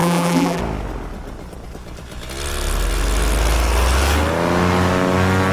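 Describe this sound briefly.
Paramotor engine and propeller at launch.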